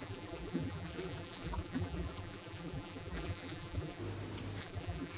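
A cricket chirping without a break: a fast, even train of high-pitched pulses, over a dozen a second, over a faint low electrical hum.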